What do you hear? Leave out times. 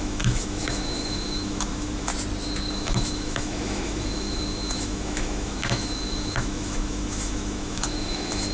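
Diamond painting drill pen pressing round resin drills onto a sticky canvas.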